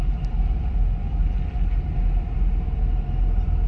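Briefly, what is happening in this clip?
Steady low engine rumble with a constant hum above it, heard from aboard a boat on the water.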